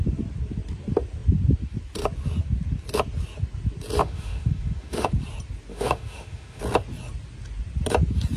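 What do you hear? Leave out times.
Kitchen knife cutting an onion on a wooden chopping board.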